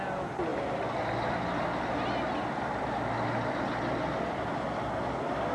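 Truck engines running slowly past as the parade floats and trucks roll by, with a steady low engine hum and people talking in the crowd.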